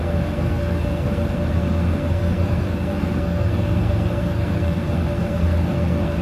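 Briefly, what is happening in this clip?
Steady room tone.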